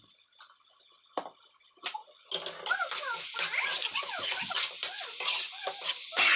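A metal spoon stirring and scraping chopped mushrooms, tomatoes and onions in a metal cooking pot, with a frying sizzle. It starts about two seconds in, as a run of quick scrapes and clicks, and pitched calls sound in the background.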